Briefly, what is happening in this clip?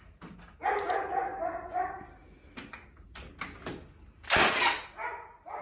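Framing nailer firing nails into timber wall studs: about eight sharp shots at irregular intervals, with quieter handling noise between them.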